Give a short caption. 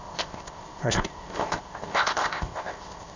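Irregular small clicks, clinks and rattles of metal parts and hand tools being handled while an aluminium instrument chassis is reassembled, a few louder knocks among them, over a faint steady hum.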